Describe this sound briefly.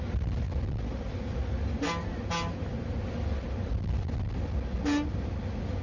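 Bus engine running steadily under the cabin floor, with the horn given short toots.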